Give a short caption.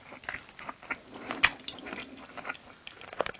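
Close-miked mouth sounds: wet chewing clicks.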